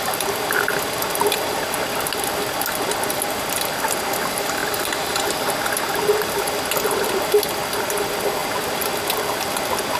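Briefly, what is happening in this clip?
Underwater ambience recorded through a camera submerged on a coral reef.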